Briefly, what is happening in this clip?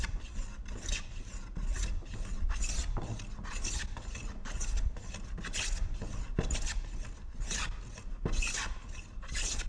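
Hand plane shaving a wooden board in quick repeated strokes, each stroke a rasping swish.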